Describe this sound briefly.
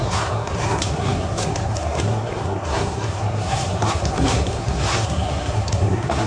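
Eggs frying in oil in a frying pan while a spatula stirs and scrapes them, giving many short clicks and scrapes over a light sizzle, with a steady low hum underneath.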